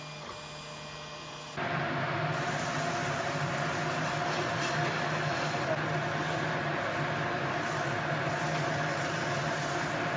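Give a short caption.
A 3D food printer runs with a steady motor hum while printing a plant-based meat patty.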